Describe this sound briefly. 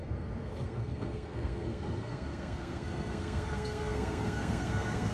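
Historic SBB electric train passing on the tracks.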